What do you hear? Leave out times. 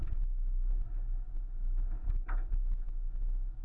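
1999 Subaru Forester's flat-four engine and body working slowly over a rutted dirt track, heard through a roof-mounted camera as a steady low rumble.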